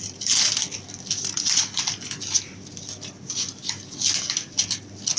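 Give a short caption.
Shiny purple plastic ribbon crinkling and rustling in short, irregular bursts as hands pull and fluff its loops into a pull bow.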